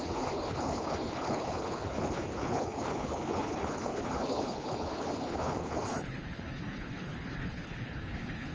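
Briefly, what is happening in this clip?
Shallow mountain stream running over rocks, with water pouring from culvert pipes into the pool: a steady rush of water.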